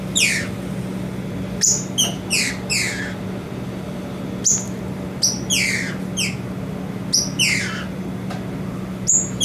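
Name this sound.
bird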